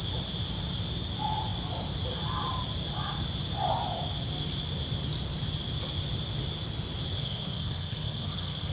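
Crickets chirring steadily and faintly, a continuous high-pitched trill. A faint short sound comes near the end.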